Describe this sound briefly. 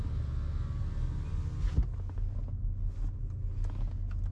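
2009 Porsche Panamera Turbo's 4.8-litre V8 running with a steady low rumble.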